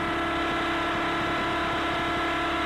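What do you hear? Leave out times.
Two-stroke glow engine of a Hirobo Sceadu EVO .30 radio-controlled helicopter running loud and close at a steady, unchanging speed, heard through a camera mounted on the helicopter.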